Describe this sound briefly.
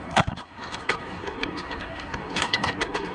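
Scattered sharp clicks and knocks of a screwdriver and hands working on an AMD stock CPU cooler's mounting inside a PC case.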